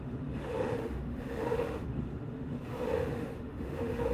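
A hand-worked Baltic birch plywood mechanical iris: its leaves and lever slide and rub wood on wood as it is opened and closed, in soft scrapes about once a second.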